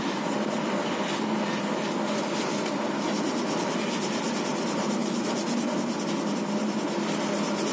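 Soft graphite sketch pencil scratching on drawing paper in many short, quick strokes, shading a small drawing.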